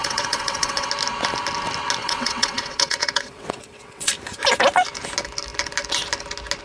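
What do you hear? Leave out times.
Precision screwdriver turning out the small screws that hold a smart speaker's circuit board, making rapid, even ticking in two long runs.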